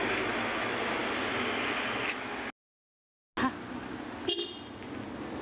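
Loud road traffic as a tanker truck drives past close by, then the sound drops out for under a second. After the break, quieter street traffic with one short car horn toot.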